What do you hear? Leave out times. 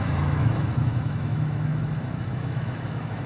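A motor vehicle's engine runs steadily while travelling along a street.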